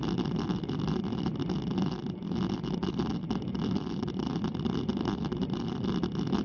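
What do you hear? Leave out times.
Steady road and wind noise from a road bike climbing at about 18 km/h, picked up by a handlebar-mounted action camera: a dense, even rumble with a thin hiss above it.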